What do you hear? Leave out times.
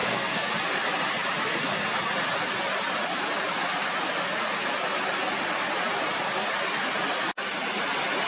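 Steady rush of water cascading down a wide, smooth rock face.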